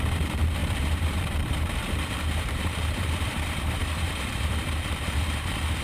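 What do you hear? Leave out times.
Wind buffeting the outside-mounted camera of a BMW 1M Coupe at track speed, a steady low rumble, with the car's twin-turbo straight-six running under it.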